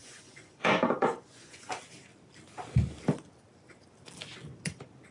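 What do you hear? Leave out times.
A few separate small clicks and knocks from working inside an opened laptop: a small screwdriver undoing the M.2 SSD's retaining screw and the drive being handled in its slot.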